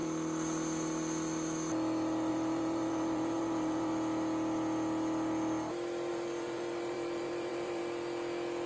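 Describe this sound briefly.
Ferrari 308 GTS's carburetted 2.9-litre V8 running under load on a hub dyno.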